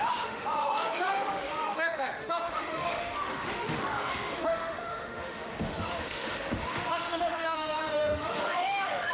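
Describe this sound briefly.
Voices shouting continuously in an echoing sports hall.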